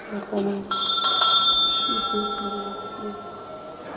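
Altar bell rung at the consecration of the Mass, marking the elevation of the host: struck about a second in, with a second strike just after, then a high metallic ringing that slowly fades. Faint voices murmur underneath.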